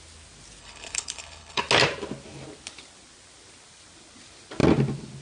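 Craft tools and construction paper handled on a tabletop: a few light clicks about a second in, then a sharp knock near two seconds and another knock near five seconds as things are set down.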